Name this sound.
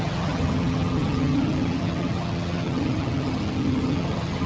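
hum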